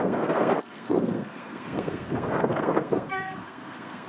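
A single short toot on the horn of Class 60 diesel locomotive 60040 as it approaches, coming near the end. Before it there are swells of wind noise on the microphone that rise and fade every second or so.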